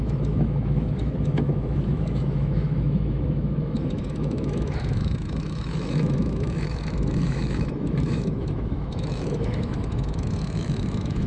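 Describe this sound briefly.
Steady rumble of wind and sea around a jet ski on open water, with scattered faint clicks.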